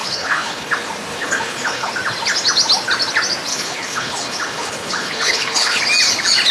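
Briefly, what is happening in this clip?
Chorus of songbirds.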